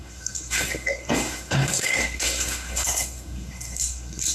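Ring of plastic measuring spoons clicking and clattering as it is handled together with a metal spoon: a string of light, irregular clicks.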